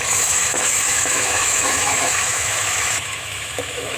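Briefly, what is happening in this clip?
Ginger-garlic paste dropped into hot oil in a metal pot.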